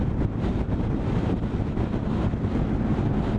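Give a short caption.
Sinnis Outlaw 125cc motorcycle engine running steadily while cruising, heard from the rider's seat with wind and road noise rushing past.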